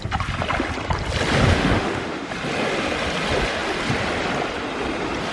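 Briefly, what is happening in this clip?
Sea waves breaking and washing on the shore, swelling and ebbing, with wind rumbling on the microphone.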